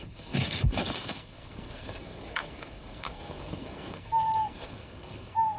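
A radio-fired eagle trap springing: a sharp click, then a loud rush with a low thud about half a second later. A few isolated clicks follow, and near the end come two short, slightly falling bird calls.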